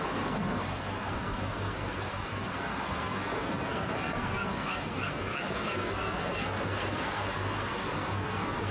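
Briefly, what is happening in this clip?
Sea waves washing against the rocks, with wind on the microphone.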